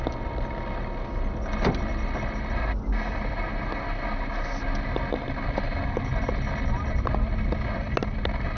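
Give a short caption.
Road noise inside a moving car: a steady low rumble of engine and tyres.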